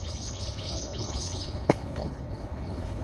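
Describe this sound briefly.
Evening woodland ambience: insects chirping steadily in a fast pulsing chirr over a low background rumble.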